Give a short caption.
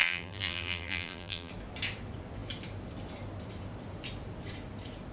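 Small plastic parts of a ring light kit being fitted together by hand.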